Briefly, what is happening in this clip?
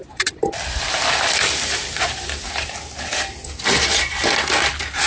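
Peeled taro (cocoyam) being washed by hand in a plastic basin of water, with splashing and rubbing and scattered knocks as pieces go into a metal pot.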